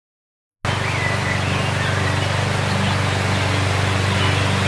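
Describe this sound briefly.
Outdoor ambience: a steady hiss with a low hum under it and faint bird chirps.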